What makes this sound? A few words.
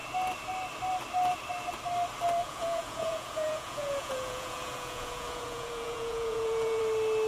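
variometer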